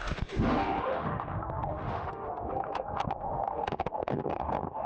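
Water splashing as the camera goes under about half a second in, then muffled underwater gurgling with many short clicks and pops of bubbles, heard through a submerged action camera.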